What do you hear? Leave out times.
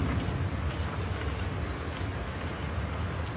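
Steady rushing background noise.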